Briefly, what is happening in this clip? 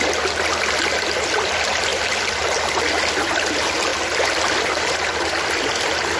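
Shallow river water rushing steadily over rocks in a small rapid.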